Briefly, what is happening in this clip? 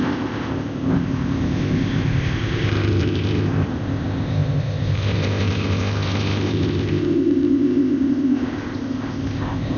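Supermoto motorcycle engine heard from on board, revving up hard and dropping off again over and over as the bike accelerates out of corners and shuts off for the next.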